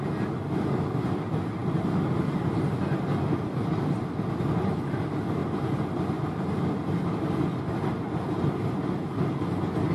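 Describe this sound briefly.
Cabin noise inside a Boeing 747-400 landing.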